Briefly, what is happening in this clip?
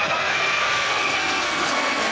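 Boeing 757-200's twin turbofan engines passing overhead on landing approach.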